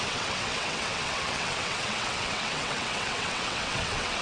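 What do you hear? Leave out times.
Small rock waterfall pouring into a shallow pool: a steady rush of falling, splashing water.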